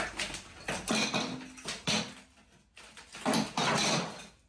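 Ceramic wall tiles being levered off with a hand tool: a series of sharp knocks, cracks and scrapes as tiles and broken pieces come away and clatter, loudest about a second in and again near the end. The tiles come away easily because damp has left the wall blown, with no adhesion behind them.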